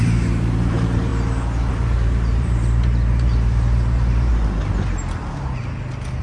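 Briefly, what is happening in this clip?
Mini excavator's diesel engine running at working revs.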